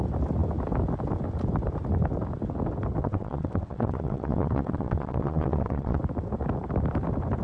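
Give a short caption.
Loud wind buffeting the microphone: a steady low rumble with dense crackling.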